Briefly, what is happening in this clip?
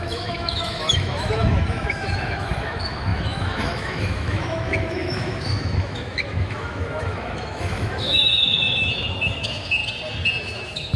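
Basketballs bouncing on a hardwood gym floor, with players' voices echoing in a large sports hall.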